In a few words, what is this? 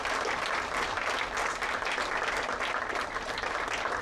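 applause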